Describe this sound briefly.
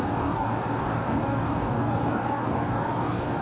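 Steady road and engine noise inside a car's cabin at highway speed.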